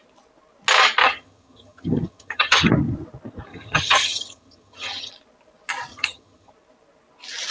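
Small ceramic bowls being set down and shifted on a glass tabletop: a series of short knocks and clinks, with plastic wrapping rustling in between and briefly near the end.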